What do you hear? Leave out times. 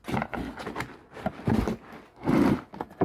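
Fidget toys being handled: a run of quick, irregular clicks and taps.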